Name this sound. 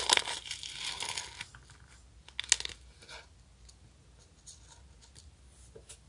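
plastic bag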